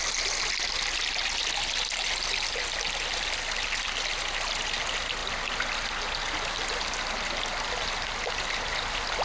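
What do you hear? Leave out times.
Shallow rocky creek running over stones, a steady rush of water.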